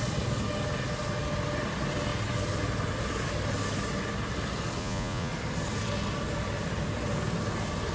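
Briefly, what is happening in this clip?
Twin-turbine helicopter with a fenestron tail rotor touching down and running on the ground with a steady high turbine whine over the rotor noise.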